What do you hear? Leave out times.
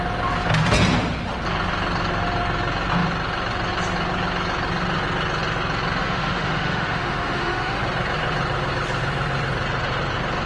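Diesel engine of a John Deere utility tractor running steadily while its front loader carries a hoisted car engine.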